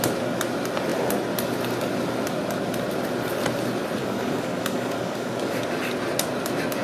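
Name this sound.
hand handling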